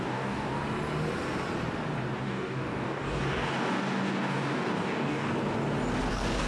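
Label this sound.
background noise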